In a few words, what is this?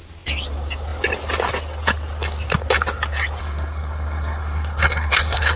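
footsteps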